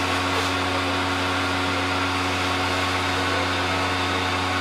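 Gemmy airblown inflatable's built-in blower fan running steadily: a low hum with an even airy hiss over it.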